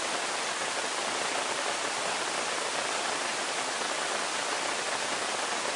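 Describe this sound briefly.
Steady underwater hiss of a swimming pool, heard through a camera resting on the pool floor. A faint steady whine comes in late.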